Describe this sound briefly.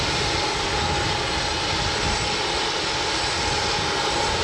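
Piaggio P.180 Avanti II's twin pusher turboprop engines running steadily at idle: an even turbine whine over a rumble that holds one pitch throughout.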